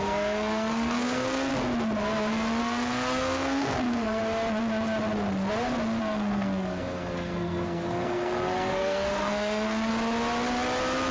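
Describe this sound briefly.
Lotus Elise race car's four-cylinder engine at full racing effort, heard from inside the cockpit. Its note climbs through the revs and drops sharply at each gear change.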